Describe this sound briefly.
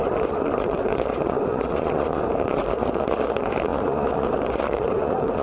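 Steady rush of wind over the microphone and tyre noise from a bicycle rolling at speed over rough, cracked asphalt, heard from a camera mounted low on the bike.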